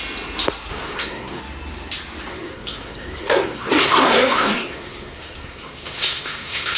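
Water scooped and poured from a plastic dipper, splashing over a person and onto a tiled floor in irregular splashes. A sharp knock about half a second in.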